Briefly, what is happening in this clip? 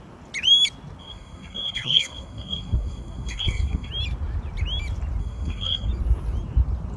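A small bird chirping repeatedly.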